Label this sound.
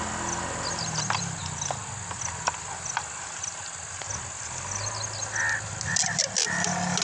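ambience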